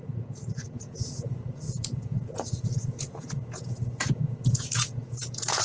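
Trading cards and plastic card sleeves being handled: light scratching, sliding and clicking as cards are rubbed and tapped together. Near the end comes a louder crinkle of a foil card pack being handled.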